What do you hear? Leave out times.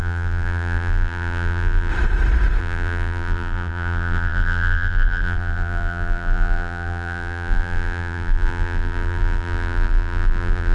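Go-kart engine heard from the driver's seat while lapping a track. Its pitch rises on the straights and drops each time the throttle is lifted for a corner, over a strong low rumble of wind on the microphone.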